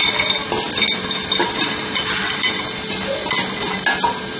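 A utensil scraping and clinking against a pan and a plate as warmed dry coconut slices are scooped out onto the plate. There are about a dozen irregular clinks.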